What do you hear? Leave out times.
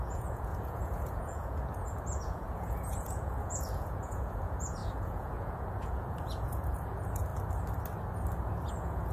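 Many brief, high-pitched small-bird chirps scattered over a steady low background rumble.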